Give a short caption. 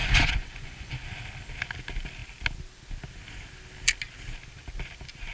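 Cast with a spinning rod and a 10 g jig.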